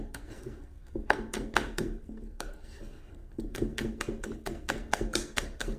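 Wire whisk beating a thick egg-and-flour batter in a glass bowl, the wires clicking rapidly against the glass several times a second, pausing briefly about a second in and again for about a second around three seconds.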